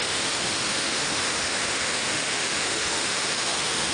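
Waterfall pouring down a rock face into a plunge pool: a steady, even rush of falling water.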